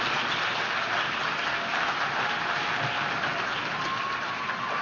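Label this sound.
applause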